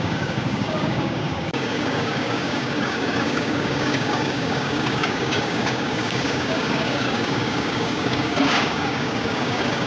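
Steady noise of a street stall frying puris in a wok of hot oil over a gas burner, with a few light clicks and one sharp clink near the end.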